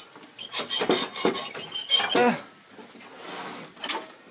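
A door with a wire rack hung on it being handled, the metal rack rattling and clinking against the wood, with a few sharp knocks and a louder knock about halfway through.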